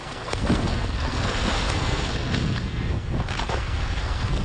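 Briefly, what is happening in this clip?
Wind buffeting the microphone over sea water splashing and slapping against the side of a boat, churned by a hooked marlin at the surface alongside the hull.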